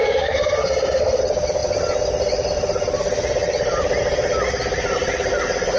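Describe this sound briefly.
Wild animal chorus.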